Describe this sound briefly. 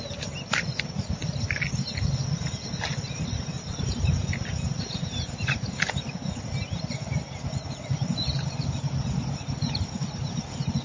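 Outdoor ambience dominated by wind buffeting the phone's microphone as a low, fluttering rumble, over a steady high insect drone and scattered faint chirps.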